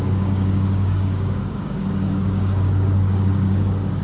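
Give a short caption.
Lawn mower engine running steadily.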